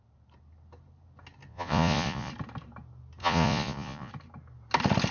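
RedMax EBZ8500 backpack blower's two-stroke engine pull-started three times, each pull of the recoil rope turning the engine over in a quick run of chuffs for about a second, but it never catches or fires: the blower won't start.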